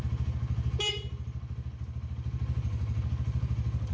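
Honda Tiger Revolution (GL200) single-cylinder four-stroke engine idling on choke during warm-up, an even rapid pulse of about a dozen beats a second. About a second in, a brief sharp high chirp cuts across, and the idle is slightly quieter for a moment after it.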